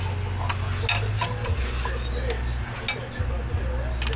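Light metallic clicks and taps of a steel tool against a Honda Wave 125's primary centrifugal clutch as it is fitted back on: one about half a second in, another about two and a half seconds in, and a quick cluster near the end, the loudest of them. A low steady hum runs underneath.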